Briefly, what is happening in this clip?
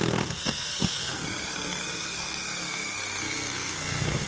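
Cordless reciprocating saw cutting through wooden house siding in two runs.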